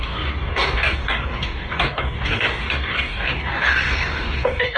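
Hard plastic of a tiered ball-track cat toy clattering in irregular knocks and clicks as a cat's head gets caught in it, with a quick run of clicks near the end.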